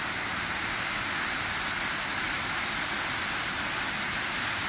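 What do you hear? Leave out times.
Duwili Ella waterfall pouring into its plunge pool: a steady, even rush of falling water.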